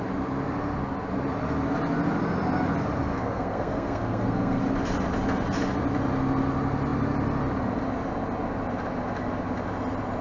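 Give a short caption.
2017 Nova Bus LFS diesel city bus under way, heard from inside the cabin.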